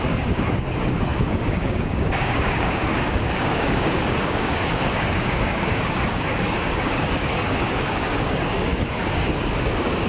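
Wind buffeting the microphone on a moving car, a loud, steady rush of air; it gets a little brighter about two and a half seconds in.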